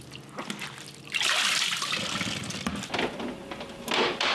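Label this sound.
water tap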